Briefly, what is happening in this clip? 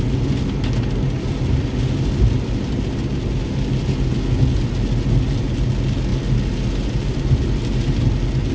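Steady low rumble of a car driving on wet roads, heard from inside the cabin, with an even hiss of rain on the car over it.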